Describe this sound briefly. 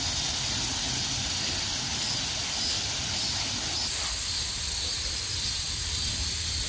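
Insects chirping in grass.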